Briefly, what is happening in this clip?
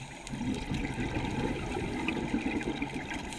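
Scuba diver breathing through a regulator underwater. Each breath is a hiss on the inhale.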